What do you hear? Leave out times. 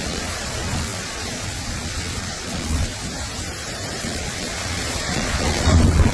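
Wind buffeting the microphone over a steady hiss.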